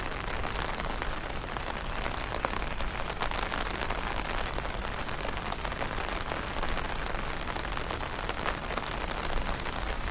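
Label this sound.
rain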